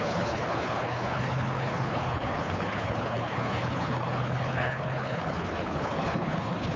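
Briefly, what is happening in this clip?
Steady rumble of road traffic and idling vehicle engines.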